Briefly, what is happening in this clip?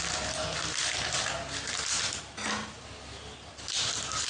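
Plastic wrapping around a small baking powder container crinkling in a series of short, faint rustles as it is handled.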